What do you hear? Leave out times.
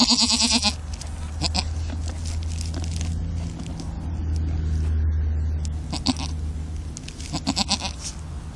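Goats bleating, a nanny goat with her newborn kid: a series of quavering bleats.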